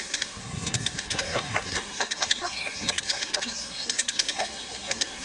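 Hummingbirds chattering in quick, high runs of chips and squeaky twitters, with a low buzzing wing hum as one flies in close about half a second in.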